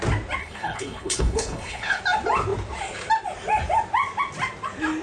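A woman shrieking and laughing in short high squeals as she is hit with a pillow, with a few dull thumps from the pillow blows.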